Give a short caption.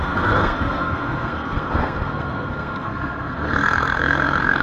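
Quad bike (ATV) engine running while riding along a dirt trail, its revs rising and falling with the throttle.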